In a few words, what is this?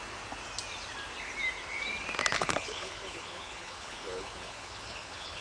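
rifle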